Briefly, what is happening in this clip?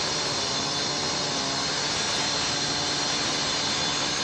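Engine-driven cut-off saw with a 300 mm diamond blade, water-fed, running at high revs and grinding into a hard limestone paving slab, cutting the waste out of a curve.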